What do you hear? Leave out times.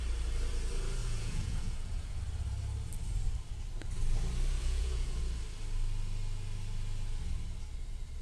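Handheld electric blower running steadily, blowing air to dry leftover water from inside an opened LED TV.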